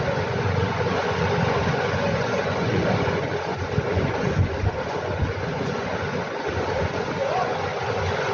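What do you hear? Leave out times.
Steady road-traffic noise.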